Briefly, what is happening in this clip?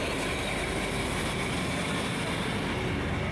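PKP class SU45 diesel-electric locomotive passing close by with a passenger coach.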